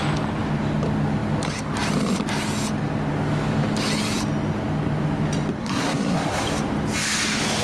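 Hand-held power screwdriver running in several short bursts with a hiss, driving screws into the plastic hub plate of a spring-loaded hose reel, the longest burst near the end, over a steady low machine hum.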